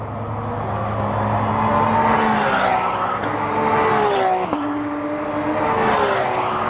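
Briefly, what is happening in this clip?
Race cars accelerating past on the main straight, one after another, their engines revving up and shifting up through the gears.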